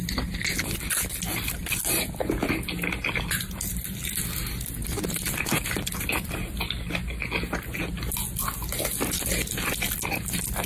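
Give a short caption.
Close-up biting and chewing of fried chicken wings, with repeated crunching and wet chewing.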